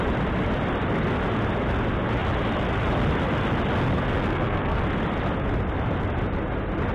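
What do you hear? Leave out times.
An engine running steadily, its low drone under a constant loud rushing noise, as heard while riding on a motor vehicle or boat.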